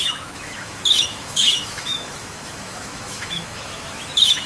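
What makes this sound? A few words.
budgie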